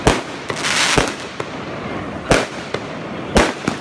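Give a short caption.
Fireworks display.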